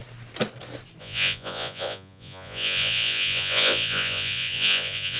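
Ratcheting torque wrench tightening a crank-arm pinch bolt: a few scattered clicks of the tool being set on the bolt, then fast, even ratchet clicking from about two and a half seconds in as the wrench is worked back and forth.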